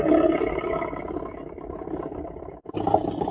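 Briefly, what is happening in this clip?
RC model workboat's simple mechanical engine sound generator knocking in a fast, even rattle, an approximation of an engine room. The sound breaks off and starts again several times.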